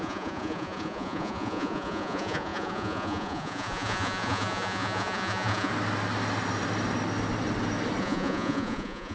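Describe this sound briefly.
Fendt 939 Vario tractor engine running steadily under load while pulling a plough through the soil, a continuous drone with a steady hum.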